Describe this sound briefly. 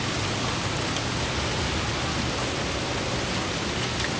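Steady wind rustling hanging laundry and palm fronds: an even hiss with a few faint ticks.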